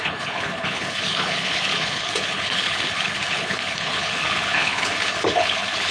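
Raw chicken pieces sizzling in hot oil in a kadhai over a wood fire, a steady frying hiss that thickens once the meat is in, with a spatula scraping and stirring. A single sharp clink about five seconds in.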